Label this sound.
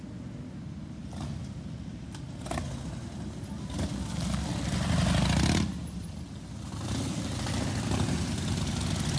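motorcycle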